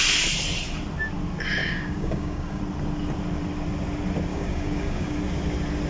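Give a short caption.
Heavy diesel truck engine running steadily at low revs while manoeuvring.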